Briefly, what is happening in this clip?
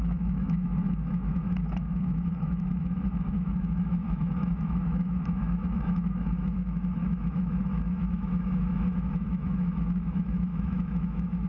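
Steady wind and tyre noise on a bike-mounted action camera as a road bicycle rolls at speed on the track's asphalt. It is a constant hum with no letup.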